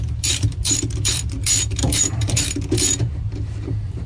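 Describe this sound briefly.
A 3/8-inch socket ratchet clicking quickly and evenly as the lock-plate bolts on a fluid flywheel flange are run down. It goes in two runs.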